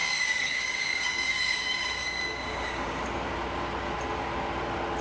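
SU42 diesel shunting locomotive creeping past at low speed with a steady, high-pitched wheel squeal. The squeal fades out a little past halfway and comes back near the end, over the low drone of the running diesel engine.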